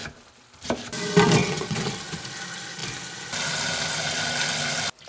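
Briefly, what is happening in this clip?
Brussels sprouts and carrots sizzling in a hot frying pan while wooden chopsticks stir them, clicking and tapping against the pan. The sizzle comes in several stretches.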